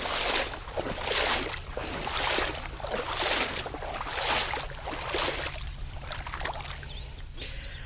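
Footsteps wading through shallow water in a flooded rice paddy, a splash and slosh about once a second, stopping about five and a half seconds in.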